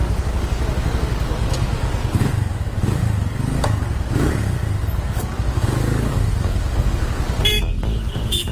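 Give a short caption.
Motorcycle engine running at low speed in slow traffic, a steady low throb.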